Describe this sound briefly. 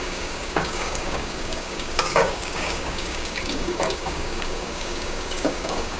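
Ragi-flour and spinach pakodi deep-frying in hot oil in a kadai, a steady sizzle, with a metal spoon stirring and knocking against the pan now and then.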